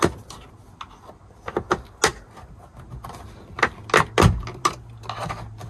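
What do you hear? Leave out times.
VW Transporter T5 plastic dashboard trim panel being prised off with a plastic trim tool: a series of sharp plastic clicks and knocks as the clips give.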